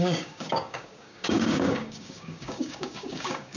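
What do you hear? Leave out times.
Raw vegetable chunks dropped and set down by hand on a metal baking tray: irregular knocks and clatters.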